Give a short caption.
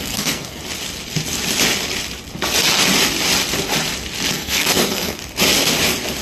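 Shiny metallic gift-wrapping paper crinkling and tearing as it is pulled off a cardboard box, in irregular rustling bursts.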